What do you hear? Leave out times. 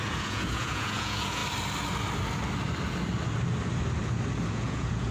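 Steady road noise inside a moving car's cabin: a low rumble of engine and tyres under an even hiss of air.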